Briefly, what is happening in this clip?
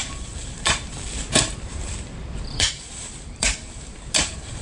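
A hoe chopping into hard, dry clay soil while digging planting holes.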